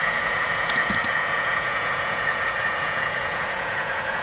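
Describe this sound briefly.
A model diesel locomotive's Tsunami sound decoder plays a diesel engine running steadily through the model's small speaker, thin and without bass.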